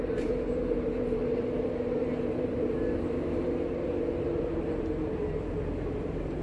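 Train idling at the platform: a steady, loud drone made of several held low tones, the highest of which fades out about five and a half seconds in.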